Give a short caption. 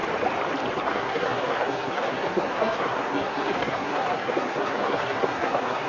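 Small mountain creek flowing.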